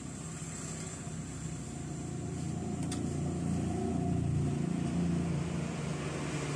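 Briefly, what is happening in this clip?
A motor engine running.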